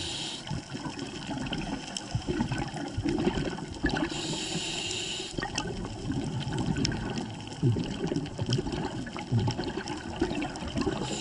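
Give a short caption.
Scuba diver breathing through a regulator underwater.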